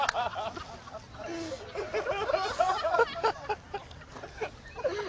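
A person laughing in rapid 'ha-ha-ha' bursts, three bouts with short pauses between.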